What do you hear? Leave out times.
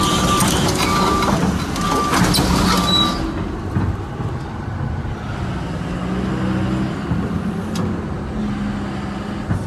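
2006 Kobelco SK250LC crawler excavator travelling on concrete: steel tracks clattering over the Mitsubishi six-cylinder turbo diesel, with the travel alarm beeping repeatedly at one pitch.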